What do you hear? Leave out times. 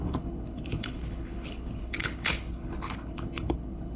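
Kokuyo Dotliner tape runner pressed and drawn across paper, laying down adhesive with short scratchy, crackling rasps.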